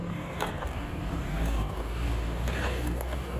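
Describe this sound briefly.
Suzuki Jimny's 1.5-litre four-cylinder petrol engine pulling the 4x4 up a steep sandy slope. It runs steadily.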